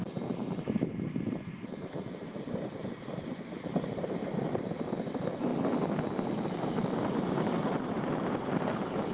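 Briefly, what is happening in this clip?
Rotax two-stroke engines of light kit aircraft running on the ground with their propellers turning.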